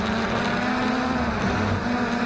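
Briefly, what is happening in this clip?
FreeX Skyview quadcopter's motors and propellers whining steadily in flight, heard from its onboard camera. Its pitch wavers up and down now and then as it flies.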